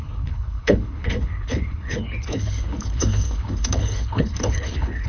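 Irregular small metallic clicks and ticks from a hand tap being turned into a blind hole in a bronze casting, the tap steadied by the lathe's chuck rather than driven under power. A low steady hum runs underneath, and a faint hiss joins about halfway through.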